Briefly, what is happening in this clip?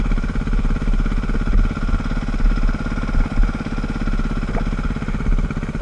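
Dirt bike engine running steadily at low speed, heard from a helmet-mounted camera, with wind rumbling on the microphone.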